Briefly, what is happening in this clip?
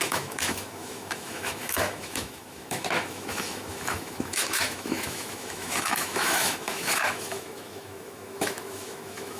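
Cardboard retail box of a portable hard drive being handled and opened.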